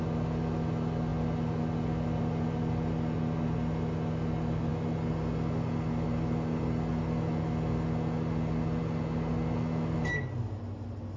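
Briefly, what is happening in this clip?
GE over-the-range microwave oven running.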